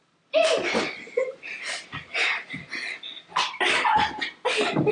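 A run of short, sharp vocal bursts from two girls staging a mock fight: grunts, yelps and breathy cries, starting about half a second in and coming several times a second.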